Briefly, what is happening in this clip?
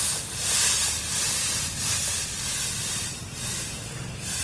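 Butane-heated thermal fogger in fogging mode: a loud hiss of diesel flashing to vapour in the hot coil and jetting out as fog.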